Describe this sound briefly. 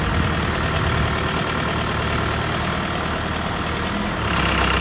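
Tractor-loader-backhoe engine running steadily while the boom and bucket dig a hole.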